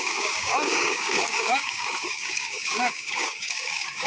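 Water splashing and churning as fish thrash inside a net being lifted in shallow pond water, with men's voices over it.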